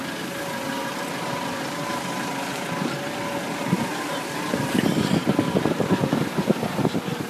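A steady engine hum with a constant pitch, rougher and more uneven from about four and a half to six and a half seconds in.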